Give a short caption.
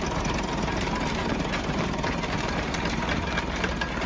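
Nuffield 4/60 tractor's four-cylinder engine running as it drives off carrying a mixer full of concrete.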